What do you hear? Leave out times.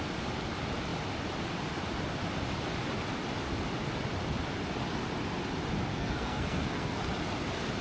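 Fast river water rushing steadily at a dam, an even, unbroken rush.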